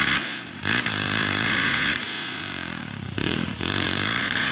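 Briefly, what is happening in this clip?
Trail motorcycle engine revving up and easing off over and over, its pitch rising and falling. The throttle is cut briefly several times.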